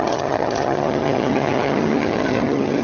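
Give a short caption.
Class 60 diesel locomotive running light engine past at close range: its Mirrlees eight-cylinder diesel engine drones loudly over the rumble of its wheels on the track.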